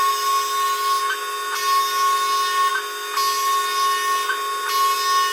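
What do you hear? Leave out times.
Desktop CNC lathe running a turning program: a steady two-note whine from its motors, with tones sliding up and down as the axes move, over the rasp of the tool cutting the spinning workpiece. Light ticks come at regular short intervals.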